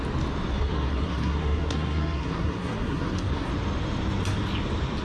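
Steady low background rumble with a few faint short clicks from eating by hand at the table.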